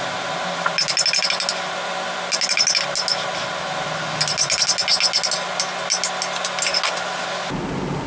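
Metal spoon clinking against a small ceramic bowl and a steel mixing bowl while salad is spooned out: faint runs of quick, light clinks about half a second in, about two and a half seconds in, and again from four to six and a half seconds in, ending with one sharper clink.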